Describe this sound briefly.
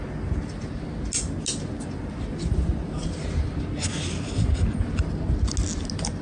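A GoPro Hero 11 Black action camera and its fold-out mounting fingers being handled, giving sharp plastic clicks.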